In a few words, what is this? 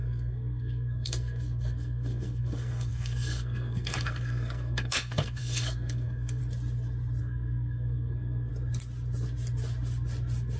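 tape dispenser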